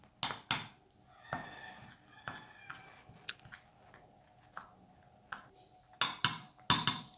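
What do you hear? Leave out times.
Metal spoon clinking and scraping against a glass bowl while stirring a spice-and-oil marinade: scattered light clicks.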